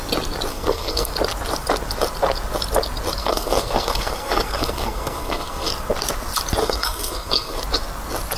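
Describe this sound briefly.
Close-miked eating: wet chewing and biting on noodles, with many small mouth clicks and a few louder slurps spread through.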